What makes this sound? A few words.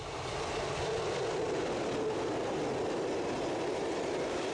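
freight train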